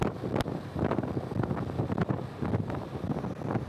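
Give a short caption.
Wind buffeting the microphone of a camera on a moving motorcycle, a constant rough rush with the bike's engine and tyre noise underneath.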